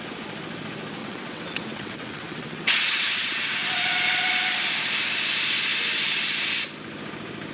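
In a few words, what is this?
steam locomotive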